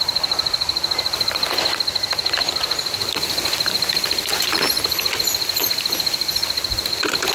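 An insect trilling steadily at a high pitch, with scattered faint clicks.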